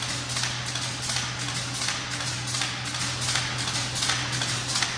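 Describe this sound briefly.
F/T brad nail forming machine running.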